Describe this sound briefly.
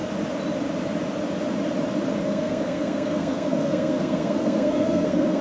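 Rumble of a pair of London Underground battery-electric locomotives approaching through the tube tunnel, growing steadily louder, with a low hum that strengthens as they near.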